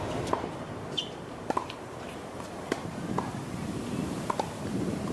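Tennis balls struck by rackets on a hard court during a practice rally: sharp pops about once a second, some in quick pairs of bounce and hit.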